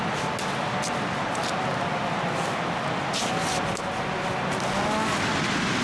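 Hand hoe chopping into garden soil while potatoes are dug up, with a few sharp knocks of the blade, over a steady rushing background noise.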